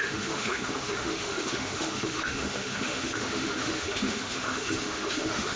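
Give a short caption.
Water running and splashing steadily in a plastic basin as a young monkey is bathed in it by hand, with a few light knocks and splashes.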